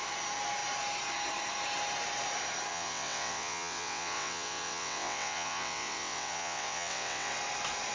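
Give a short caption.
Vytronix 3-in-1 stick vacuum cleaner switching on and running steadily with a constant motor whine, its floor head pushed over a hard floor sucking up scraps of paper.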